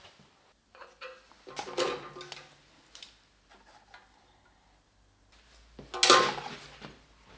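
Small metal pieces clattering against a sheet-steel lathe chip tray as they are handled and set down, in two bouts, about one and a half seconds in and a louder one about six seconds in.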